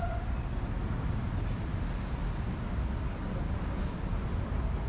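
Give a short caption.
City street in the rain: road traffic running on wet pavement, a low rumble under a steady hiss of rain.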